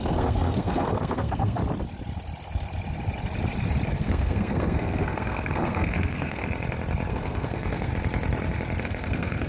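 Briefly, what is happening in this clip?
Fishing-boat engines running as the boats move through the harbour: a steady, rapid chugging.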